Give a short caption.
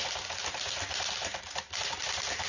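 1936 Dankers typewriter being typed on at a fast pace, a dense run of key and typebar strikes clattering on the platen.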